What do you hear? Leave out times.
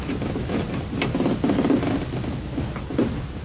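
A sheet of 80 g/m² A4 paper being folded by hand: irregular short crinkles and rustles as it is handled and creased.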